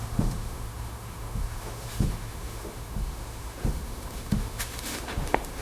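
Felt-tip marker drawing short strokes on a whiteboard, a few faint soft scratches over a low steady room hum.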